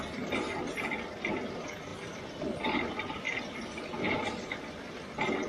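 Hay rushing and swishing as the Claas Variant 480 RC round baler's pickup tines and feed rotor sweep it in, heard close up at the pickup, with uneven louder surges every second or so as more crop comes through.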